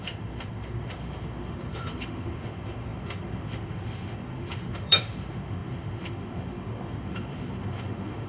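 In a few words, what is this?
spoon on bowl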